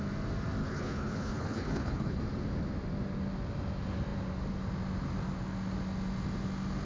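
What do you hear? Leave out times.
Kawasaki Z650's parallel-twin engine running steadily under way.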